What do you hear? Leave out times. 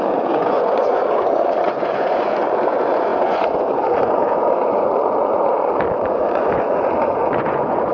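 Skateboard wheels rolling steadily over rough asphalt, a continuous gritty rumble.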